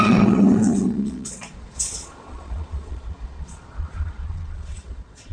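A cat's long meow at the very start, fading away over about a second and a half, followed by a few short faint clicks and low handling rumble.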